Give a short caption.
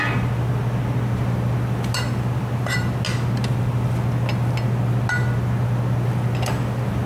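Metal spatulas stirring and scraping dak-galbi (spicy stir-fried chicken) on a large griddle pan.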